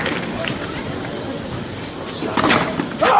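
Low hubbub of a tennis stadium crowd, settling after applause. About two and a half seconds in comes a single sharp knock, a tennis ball bounced on the clay before the serve, followed by a brief voice.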